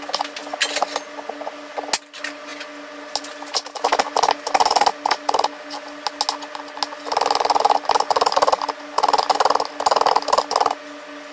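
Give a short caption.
Large kitchen knife slicing lemon peel on a cutting board: runs of quick chopping taps with short pauses between them. The lemon peel is being cut thin.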